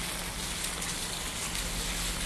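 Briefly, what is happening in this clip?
Rainy city street ambience: steady traffic rumble with a low hum and a hiss of rain, with a few faint clicks.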